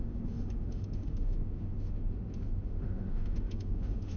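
Steady low rumble of a running car heard from inside the cabin, with faint clicks and crunches of fried chicken strips being chewed.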